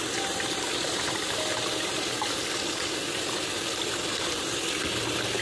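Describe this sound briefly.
Kitchen tap running steadily into a water-filled pot in a sink, the stream splashing over raw crabs being rinsed under it, with a few faint clicks.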